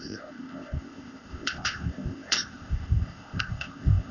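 About six sharp, short clicks, two of them in quick pairs about a second and a half apart, over soft low bumps: a paintbrush and painting gear knocking lightly against the mixing plate and desk while watercolour is worked.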